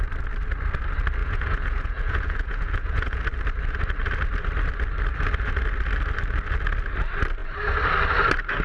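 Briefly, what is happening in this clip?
Radio-controlled car driving, heard from a camera mounted on its body: a steady motor and drivetrain whine over heavy low rumble from the wheels and vibration.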